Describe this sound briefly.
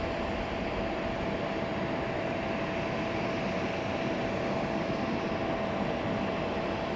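Steady, unchanging drone of a parked Boeing 767 airliner's running machinery, with a constant whine running through it.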